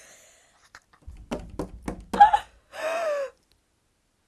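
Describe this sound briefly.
A young woman's voice: a sharp breathy gasp.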